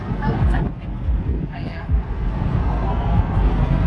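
Wind buffeting the microphone in a moving open-top car, over a steady low rumble of road and engine noise.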